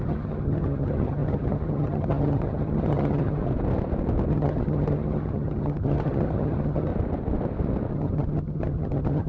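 Wind buffeting the microphone at the side of a moving vehicle, a loud, steady low rumble mixed with the noise of the vehicle driving on the road.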